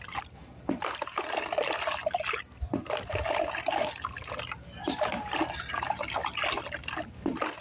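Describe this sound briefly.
Hands working wet mud in a plastic basin of muddy water: mud squelching and water sloshing, with crumbled mud chunks and clumps splashing, trickling and dripping back into the water. The sound is irregular and crackly.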